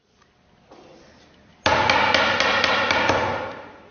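A sudden series of loud knocks, about six in a second and a half, over a ringing tone that fades near the end.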